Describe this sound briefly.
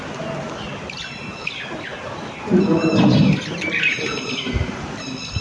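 Small birds chirping in short, repeated calls.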